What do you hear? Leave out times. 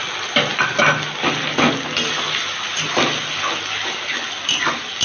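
A metal spoon scraping and clinking against a metal kadai as onions, tomato and ginger-garlic paste are stirred in hot oil, over a steady sizzle. This is the masala being slow-fried (kosha) for a Bengali chicken curry.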